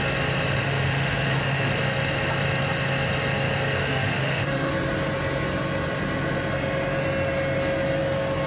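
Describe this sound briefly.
Steady machine noise with a constant hum, a motor or engine running.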